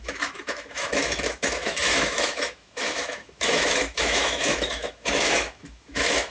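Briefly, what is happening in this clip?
Loose LEGO bricks rattling and clattering as a hand rummages through a plastic bin of pieces, searching for a particular part. It comes in bursts.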